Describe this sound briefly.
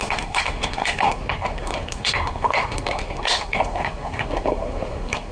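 Irregular sharp clicks and taps of a toy's clear plastic blister pack and cardboard backing being handled and pried open.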